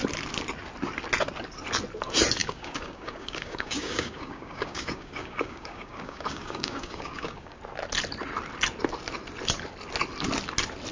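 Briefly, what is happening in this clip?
Close-miked eating sounds: chewing and lip smacks, with many short irregular clicks, as two people eat chicken biryani and grilled chicken with their hands.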